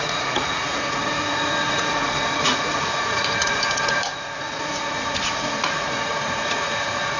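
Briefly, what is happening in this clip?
Valve-seat cutting machine's spindle cutting a valve seat bore in an Isuzu 4BD1 diesel cylinder head: a steady whine with a fast, fine chatter from the cutter, in two spells.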